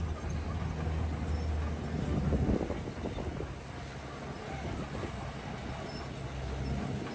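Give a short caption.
Heavy diesel earthmoving machines (bulldozer and dump trucks) running.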